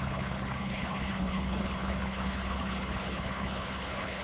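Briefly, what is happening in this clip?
Heavy diesel engine of earthmoving equipment running steadily at low revs.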